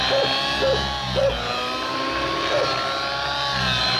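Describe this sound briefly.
Nitro-powered 7HV RC helicopter flying aerobatics, its glow engine and rotor whine rising and falling in pitch as it manoeuvres.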